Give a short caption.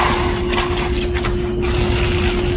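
Concrete hand float scraping over wet concrete in a series of rasping strokes.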